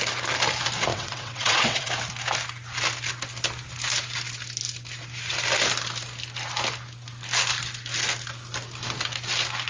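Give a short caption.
Clear plastic release film on a diamond painting canvas crinkling and rustling in irregular bursts as hands rub and press it flat against the sticky canvas. A steady low hum runs underneath.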